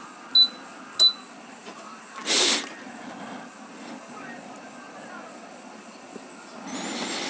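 Two short beeps from the control panel of a Nasan LCD separator heating plate, about half a second in and again half a second later, as its temperature is set to 80 °C. About two and a half seconds in comes a single short, loud hiss. Otherwise there is only a low steady background.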